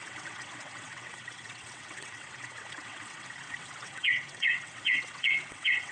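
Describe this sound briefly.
Yellow-vented bulbul (trucukan) calling.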